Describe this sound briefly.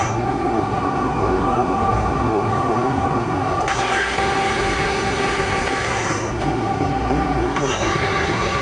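1986 Tsugami MA-3H CNC horizontal machining center, with its gear-driven spindle, running a program: a steady machine whine of several tones over a hiss.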